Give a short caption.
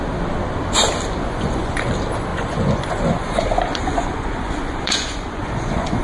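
English bulldog snuffling and sniffing at a dried chew on a tile floor.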